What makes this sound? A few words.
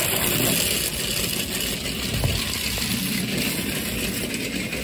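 clockwork toy train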